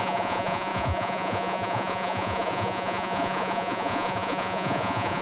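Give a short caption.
Electric blower of an inflatable bounce house running steadily: a constant rushing air noise with a steady whine. A few soft low thumps of someone climbing on the inflatable slide.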